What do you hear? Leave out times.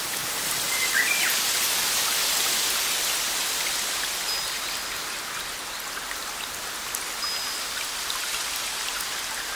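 Steady rushing water of a forest stream and small cascade, with birds calling over it.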